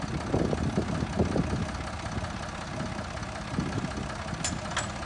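Volvo BM 400 Buster tractor's engine idling, with an uneven low chugging. Two short clicks sound about four and a half seconds in.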